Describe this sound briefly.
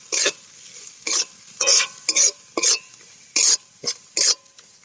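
Wooden spatula scraping around an aluminium karai, stirring spice paste frying in oil.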